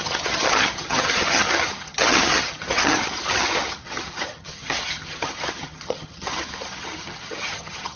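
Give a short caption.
Paper, tissue paper and a thin cardboard box crumpled and pressed flat by hand: irregular crinkling and crackling in bursts, with short pauses between them.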